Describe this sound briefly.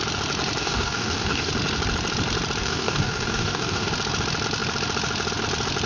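Paramotor engine idling steadily at an even level.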